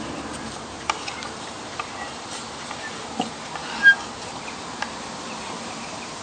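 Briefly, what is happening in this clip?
Ruike LD43 multitool's screwdriver bit turning a wood screw out of a weathered wooden board: irregular small clicks and creaks as the bit works in the screw head, a few of them louder.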